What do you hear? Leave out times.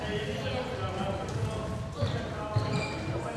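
Floorball play in a sports hall: footsteps and thuds on the court floor, clacks of sticks, and players calling out to each other.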